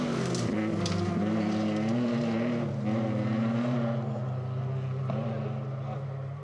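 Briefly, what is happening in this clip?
Rally car engines at full throttle on gravel, revving hard and shifting gears, with pitch dipping under braking and climbing again as the cars pass.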